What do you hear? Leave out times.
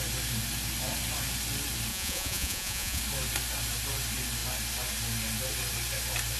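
Crabs sizzling steadily as they fry in a nonstick pan.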